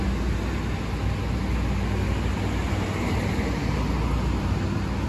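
Nova Bus LFS city bus with its engine running low and steady, under an even hiss of street traffic noise.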